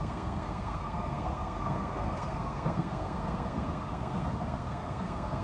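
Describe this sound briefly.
Steady interior running noise of a Kawasaki–CSR Sifang C151B metro train travelling at speed: an even rumble of wheels on rail, with a few faint clicks from the track.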